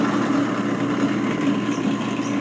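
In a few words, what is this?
drill press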